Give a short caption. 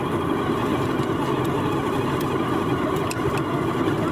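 The electric drivetrain of an HG P408 1/10 scale RC Humvee, a 550-size brushed motor driving a two-speed gearbox and portal axles, whirs steadily as the truck drives over rough ground, heard from inside its hard plastic cab. A few sharp clicks and knocks come through along the way.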